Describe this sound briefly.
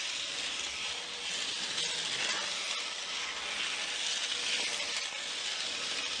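Steady hiss with a few faint clicks and taps of a small screwdriver and metal model-locomotive motor parts being handled and fitted together by hand.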